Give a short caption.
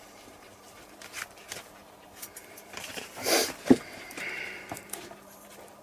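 An old Singer sewing machine stitching leather.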